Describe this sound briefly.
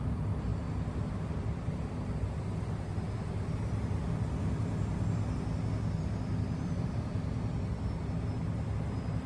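Scania V8 truck engine running steadily at cruise, with road noise and no change in pitch or level.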